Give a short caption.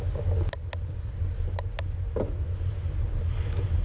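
Wind buffeting an action camera's microphone while a mountain bike rides a snowy dirt trail.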